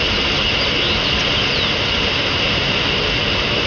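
Steady rushing of a shallow trout creek flowing over rocks.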